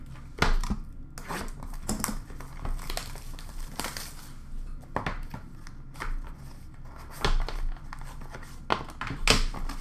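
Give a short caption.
Trading cards and their plastic and cardboard packaging being handled and sorted.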